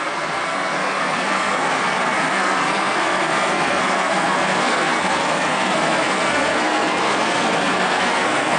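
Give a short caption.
Intercity train of white coaches running past on the platform track.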